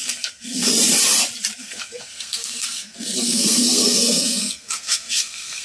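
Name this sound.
cobra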